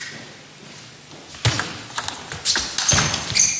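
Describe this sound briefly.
Table tennis ball clicking back and forth off the bats and table in a rally.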